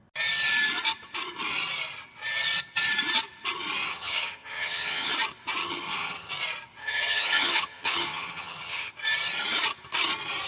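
A rasping, scratchy noise repeated in irregular bursts of under a second each, with short breaks between them.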